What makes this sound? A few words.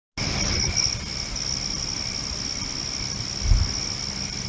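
insects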